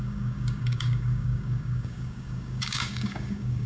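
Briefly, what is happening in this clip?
Butane torch lighter clicking as it is fired to shrink heat-shrink tubing over crimped wire connections.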